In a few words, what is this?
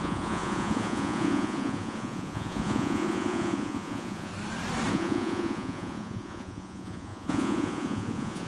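pickup engine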